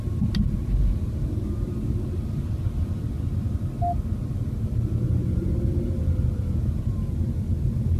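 Low, steady rumble of road and engine noise inside a Mercedes-Benz's cabin as it creeps along in traffic. A sharp click about half a second in and a short beep about halfway through.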